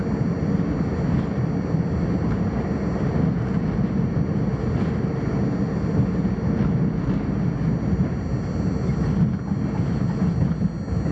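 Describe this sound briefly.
R42 subway train running at speed, heard from inside the front car: a loud, steady rumble of wheels on rail and running gear, with a steady hum and thin high whines over it.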